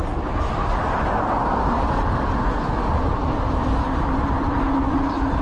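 An 8000 W e-bike being ridden: a steady rush of wind and tyre noise, with a low steady hum coming in about halfway. The newly fitted 203 mm disc brakes are still rubbing, which the rider says sounds terrible.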